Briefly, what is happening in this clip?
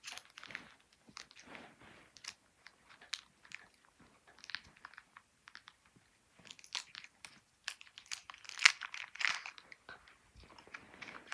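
A boy chewing a piece of Extreme Sour Now and Later watermelon taffy candy close to the microphone: irregular small wet clicks and crunches.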